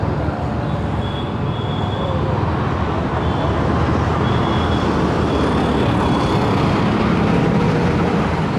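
Steady city road traffic: cars and auto-rickshaws passing on a busy street, swelling slightly and then fading out near the end.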